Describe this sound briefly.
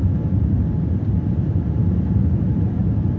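Jet airliner cabin noise while climbing after takeoff: a steady low rumble of the engines and rushing air, heard from inside the cabin at a window seat.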